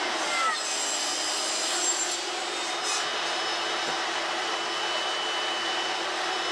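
Steady, loud whirring of power tools running in a workshop, with a few constant tones in it, and a short falling whine about half a second in as something spins down.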